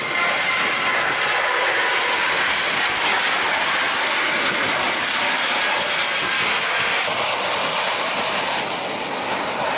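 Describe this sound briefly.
Jet airliner turbofan engines on a wet runway.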